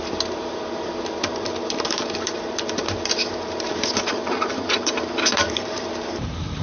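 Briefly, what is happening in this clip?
Irregular plastic clicks and snaps from a laptop display bezel being pried and worked loose from its back cover.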